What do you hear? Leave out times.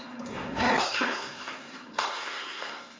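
Glassware and ceramic mugs being smashed with a bat.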